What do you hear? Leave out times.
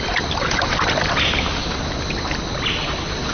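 Water splashing and trickling as a three-toed sloth swims slowly through flooded branches, in scattered small splashes over a steady hiss.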